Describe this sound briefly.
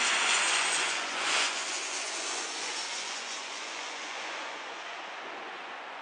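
Boeing 737 jetliners on final approach passing low overhead, their CFM56 turbofan engines building to a loud peak and fading.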